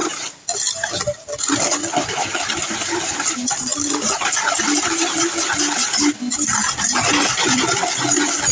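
Wire whisk beating wet batter in a stainless steel bowl, a quick run of light clicks and scrapes of the wires against the metal, with a few brief breaks.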